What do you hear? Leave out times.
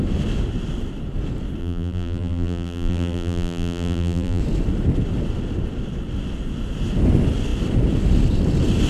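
Wind buffeting an action camera's microphone in paragliding flight.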